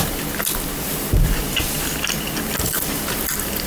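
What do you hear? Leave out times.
A person chewing and crunching mouthfuls of a fried chicken sandwich, quietly, with many small sharp mouth clicks and an occasional dull knock.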